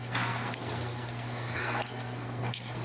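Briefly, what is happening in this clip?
Thurible swung in three double swings.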